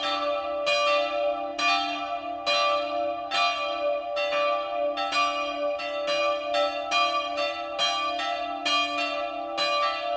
Altenberger Dom - church bells, evening service
churchbells of the Altenberger Dom callin g for evening church service